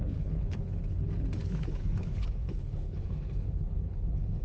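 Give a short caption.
Car driving slowly over a rough dirt road, heard from inside the cabin: a steady low rumble of tyres, suspension and engine, with scattered light clicks.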